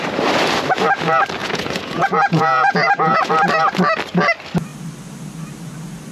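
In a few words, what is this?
goose call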